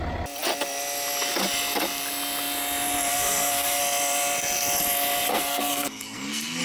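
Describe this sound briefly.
Land Rover Discovery engine running steadily.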